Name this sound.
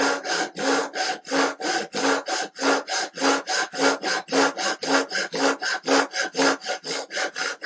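hand saw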